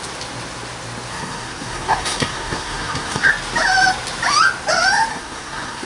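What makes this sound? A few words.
puppy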